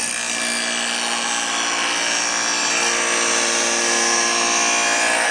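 Steel rail of a Stihl chainsaw bar being ground against the spinning abrasive wheel of a bar-dressing grinder: a steady, high grinding hiss over the machine's hum. It cuts off suddenly near the end as the bar is lifted off the wheel. The worn rail is being ground down to take out a dip and rolled-over edges.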